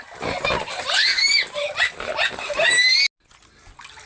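Children squealing and shrieking with laughter during rough play in a pool, high-pitched cries rising and falling in pitch. About three seconds in the sound cuts off abruptly.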